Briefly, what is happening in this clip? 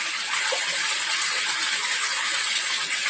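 Steady, even hiss like running water, with a couple of faint clicks.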